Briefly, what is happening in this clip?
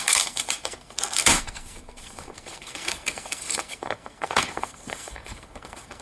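Pokémon Pikachu V-Box being opened by hand: cardboard and plastic wrap tearing and crinkling in an irregular run of sharp clicks and snaps.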